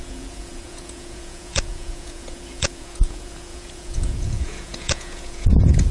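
Computer mouse clicking, about five sharp separate clicks at uneven intervals, with two brief low rumbles between them.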